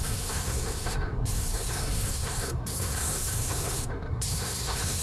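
Titan 440 airless paint sprayer spraying wood stain, a loud hiss from the spray tip in passes of one to two seconds, the trigger let go briefly four times.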